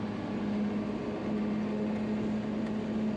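Diesel engine of an M35-series deuce-and-a-half military truck running steadily while driving on the road, a loud, even drone.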